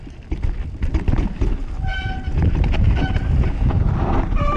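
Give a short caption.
Mountain bike brakes squealing on a descent.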